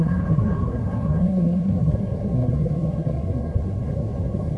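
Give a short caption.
Low rumble of a freight train moving away.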